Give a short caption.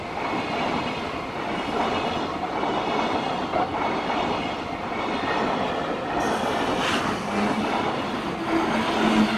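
Freight train container flat wagons rolling past at speed: a steady rumble of steel wheels on rail with occasional clicks over the rail joints.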